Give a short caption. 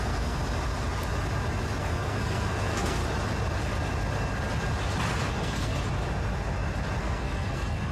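Slow-moving freight train passing close by.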